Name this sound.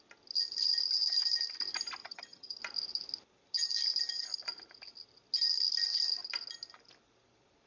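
bell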